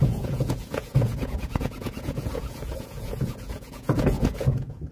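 A cloth being rubbed briskly by hand over a new leather shoe sole, buffing it in quick back-and-forth strokes that stop near the end.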